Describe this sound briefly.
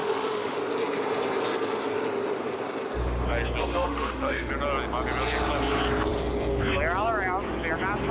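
Outlaw Late Model race cars' V8 engines circling the asphalt oval, the engine sound swelling and fading as the cars come past and go around the far side.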